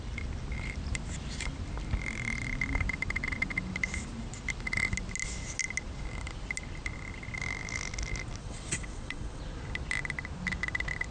Srem, Andrew's house - plastic stopcock for a garden hose